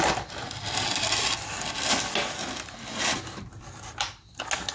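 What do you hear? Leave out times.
Thin clear plastic blister packaging being handled and pulled apart.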